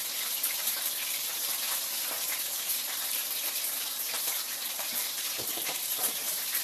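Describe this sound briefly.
Food frying in hot oil in a pan on a gas stove: a steady sizzling hiss with a few sharp pops.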